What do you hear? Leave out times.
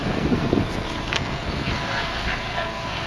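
Outboard motor of a coaching launch running steadily.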